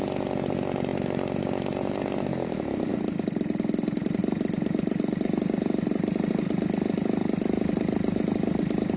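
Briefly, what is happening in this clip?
Large gasoline engine of an RC MiG-3 model plane running on the ground.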